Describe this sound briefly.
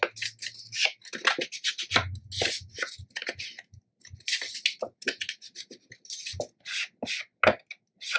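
Cardstock and patterned paper handled on a cutting mat: scattered taps, clicks and rustles.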